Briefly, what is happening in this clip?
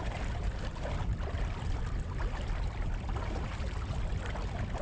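Storm-strength cold wind rumbling loudly on the microphone, with water sloshing and splashing around a person bathing in an ice hole.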